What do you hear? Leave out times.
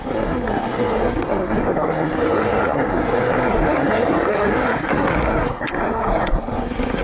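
Off-road enduro motorcycle engine running hard on a rough dirt trail, heard from a camera mounted on the bike, with a string of sharp knocks and clatter from the ride over rough ground.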